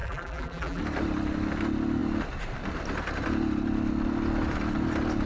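Motorcycle engine pulling up a rough dirt track, the throttle opening and easing off every second or so, with rattles and knocks from the bike jolting over stones.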